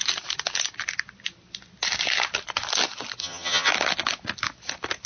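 Foil wrapper of a Score football card pack being torn open and crinkled by hand: a few rustling, crackling bursts with one sharp crackle about three and a half seconds in, then small scattered clicks.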